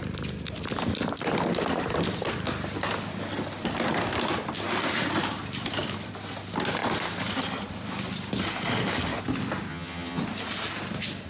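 Paper carrier bag rustling and crinkling in irregular bursts as a cat moves inside and around it.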